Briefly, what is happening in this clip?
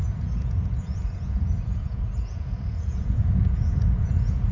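Wind buffeting an outdoor microphone, a gusting low rumble that rises and falls.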